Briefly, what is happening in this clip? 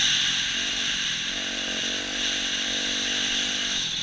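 Yamaha YZ250F dirt bike's four-stroke single-cylinder engine revving up and down with the throttle while riding.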